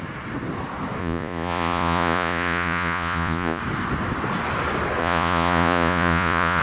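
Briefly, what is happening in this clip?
Claas Jaguar 970 forage harvester running under load, chopping whole-crop cereal for silage, with the tractor hauling the trailer alongside.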